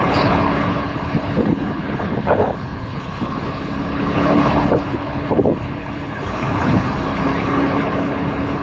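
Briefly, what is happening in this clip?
Motorbike engine running steadily at an easy cruising pace, with road noise and wind gusting over the microphone now and then.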